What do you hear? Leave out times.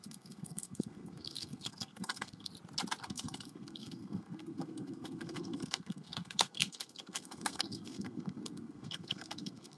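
Close-up chewing of crispy fried food: a faint, steady run of small crunches and crackles.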